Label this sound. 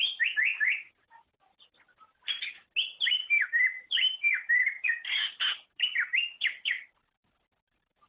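songbird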